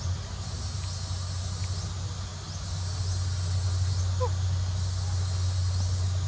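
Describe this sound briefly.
Steady high-pitched insect chorus over a constant low hum.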